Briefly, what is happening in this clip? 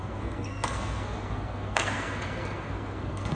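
Badminton rally.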